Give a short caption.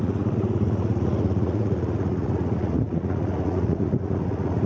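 A hot rod's engine running at a steady idle.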